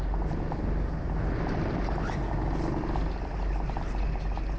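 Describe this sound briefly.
A party fishing boat's engine running steadily, a constant low drone with a rushing noise over it and a few faint clicks.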